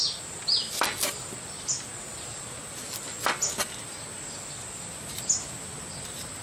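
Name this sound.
knife chopping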